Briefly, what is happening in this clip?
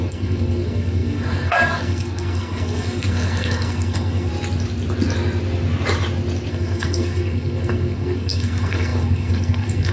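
Fingers mixing rice with sambar on a steel plate: soft wet squishing and small ticks of fingers against the steel.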